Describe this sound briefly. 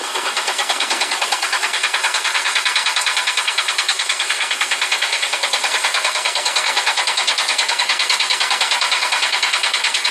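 Excavators working on a rocky slope: a fast, even, rhythmic mechanical clatter.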